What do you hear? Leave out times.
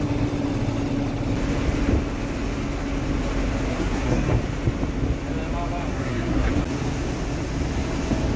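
Coach bus cruising at highway speed, heard from the driver's cab: a steady engine drone with road noise.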